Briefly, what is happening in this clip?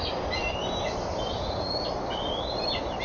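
Juvenile bald eagles giving rapid, high chirping calls without a break, over a steady low rumble and hum from the nest-cam microphone.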